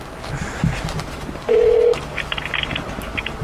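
A telephone call being placed over faint line hiss: a short steady beep about one and a half seconds in, then a quick run of brief clicks and bursts from the phone line.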